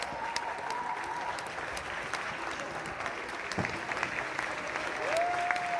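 Audience applauding, many hands clapping steadily, with a long held cheer from someone near the end.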